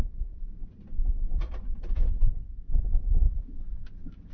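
Wind buffeting the microphone, an uneven low rumble, with a few light clicks and scrapes of hand tools on metal about one and a half to two and a half seconds in.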